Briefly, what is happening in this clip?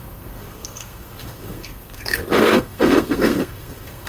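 A long-haired Persian chinchilla cat crunching dry kibble from a ceramic bowl. A few scattered crunches.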